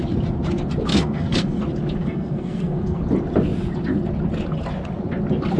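Wind on the microphone and water slapping against the hull of an anchored fishing boat, a steady rumble broken by a few light knocks and clicks.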